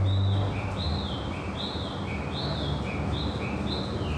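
A bird calling over and over: short chirps that alternate between a higher and a lower note, about two or three a second, each dipping in pitch at its end. A steady low hum sits beneath.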